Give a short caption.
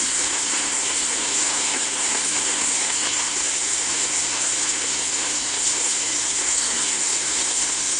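ORPAT mixer grinder running at full speed, its motor a steady high whir with a hissing rattle as dry cinnamon bark is ground to powder in the large stainless-steel jar.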